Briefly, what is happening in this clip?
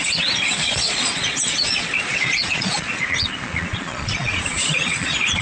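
Many small birds chirping, a dense chorus of short, high chirps that goes on without a break.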